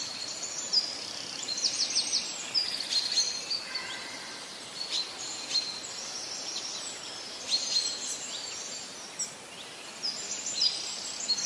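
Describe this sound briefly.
Small songbirds chirping and trilling over a faint steady background hiss.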